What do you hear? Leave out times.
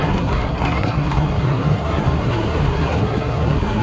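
Side-by-side off-road vehicle's engine running steadily as it drives along a dirt track, over a steady rush of noise.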